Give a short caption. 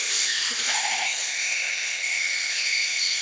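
ST777 electric sheep shearing clipper running steadily with a high-pitched whine as its cutter head works through a sheep's fleece.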